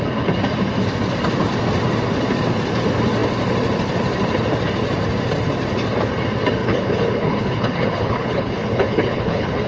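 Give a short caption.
Railroad motorcar (track speeder) running along the rails: its small engine runs steadily under the rolling noise of the steel wheels, with faint clicks as they pass over rail joints.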